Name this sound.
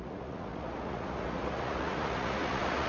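noise swell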